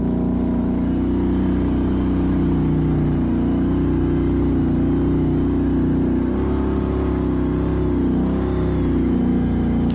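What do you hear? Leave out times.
Can-Am Outlander XMR 1000's V-twin engine, fitted with an aftermarket Big Gun exhaust, running steadily as the ATV is ridden through mud.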